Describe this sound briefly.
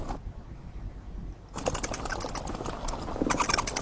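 Recorded bat calls.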